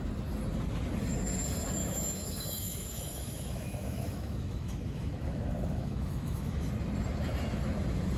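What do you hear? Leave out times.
Container-laden intermodal well cars of a freight train rolling past with a steady rumble of steel wheels on rail.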